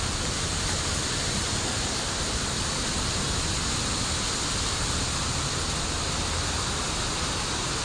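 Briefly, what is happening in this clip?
Wood fire burning in a fire pit: a steady rushing noise from the flames with a low rumble and a few faint ticks.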